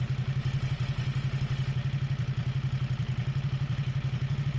Sound effects > Other mechanisms, engines, machines
puhelin clip prätkä (1)
Ducati, Motorcycle, Supersport